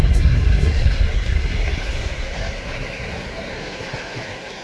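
Passenger train passing and drawing away: a low rumble that fades steadily.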